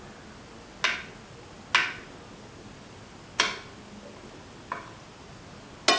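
Sharp clicks and taps from a hand working marinated paneer fingers around a dish, about five of them a second or more apart, the last a quick double tap that rings briefly.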